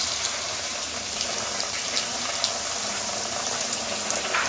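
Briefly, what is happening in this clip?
Small semolina puris deep-frying in hot oil in a kadai: a steady sizzle with crackling pops throughout, and a few sharper clicks.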